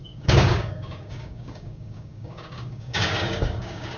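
Oven door pulled open with a sudden clunk about half a second in, followed by a second, longer noisy clatter just past three seconds.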